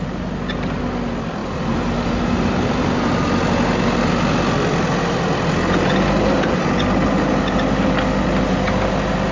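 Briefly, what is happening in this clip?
JCB 3DX backhoe loader's diesel engine running under load as the machine drives and pushes soil with its front bucket.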